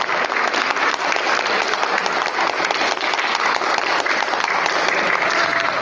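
Audience applauding, a dense clatter of many hands clapping.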